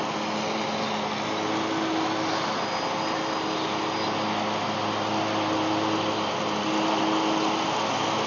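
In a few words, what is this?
RC airplane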